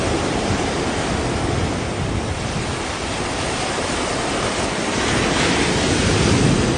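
Sea waves and wind at the shore, with wind rumbling on the microphone; the sound swells louder around five and a half seconds in.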